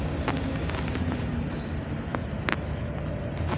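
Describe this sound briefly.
Cabin noise inside a moving GAZ Next minibus: steady engine and tyre rumble, with scattered short clicks and rattles from the body and fittings.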